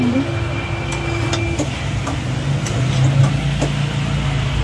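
Metal spoon clicking and scraping against a steel kadai as chicken pieces are stirred while frying, with a light sizzle. A steady faint tone sounds for the first couple of seconds, and a low rumble comes up near the end.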